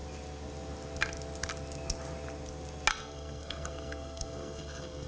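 A few light clicks and taps of toasted baguette crostini being set down and adjusted on a ceramic serving plate, with one sharper knock about three seconds in, over a steady low hum.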